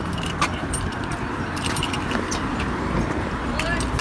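Street noise while walking: a steady low traffic rumble, with scattered light clicks and jingling like keys over it.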